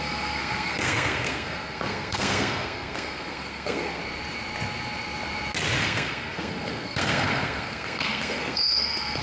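Volleyballs being struck in a gym drill: four loud, sharp hand-and-forearm contacts on the ball in two pairs, each a hit followed about a second and a half later by the return, ringing out in the hall's echo, with a few softer contacts between. The sound cuts to dead silence near the end.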